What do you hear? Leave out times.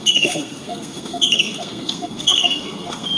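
A bird calling over and over.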